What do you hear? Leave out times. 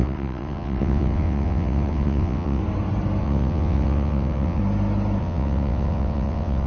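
2021 Ram 1500 TRX's supercharged 6.2-litre V8 running at a steady low engine speed while the truck crawls over rough off-road terrain, growing gradually louder.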